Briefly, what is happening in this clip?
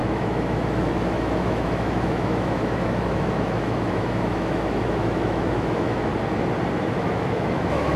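AAV-7A1 amphibious assault vehicle's diesel engine running under load as it drives out of the water and up onto the ship's well deck.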